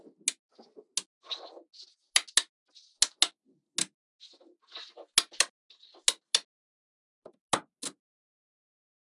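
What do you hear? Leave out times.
Small magnetic balls clicking sharply together as slabs of them are snapped onto one another, in irregular single clicks and quick clusters, with quieter scraping sounds between them.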